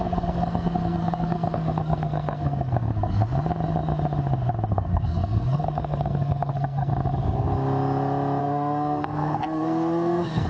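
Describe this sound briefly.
Ferrari F40's twin-turbo V8, breathing through a Tubi Style exhaust, driven hard on track.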